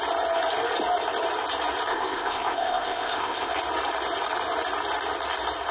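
Audience applauding steadily, a dense patter of many hands.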